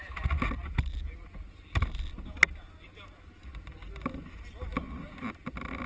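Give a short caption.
Indistinct voices with low wind rumble and knocks on the microphone of a camera mounted on a parked motorcycle.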